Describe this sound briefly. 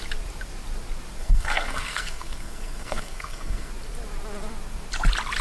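Stream water splashing and trickling in irregular short bursts as plucked quail are dipped and rinsed by hand at the water's edge.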